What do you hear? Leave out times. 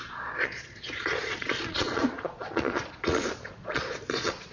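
Chewing raw salmon sashimi: soft, wet mouth sounds with many short, sharp clicks at an uneven pace.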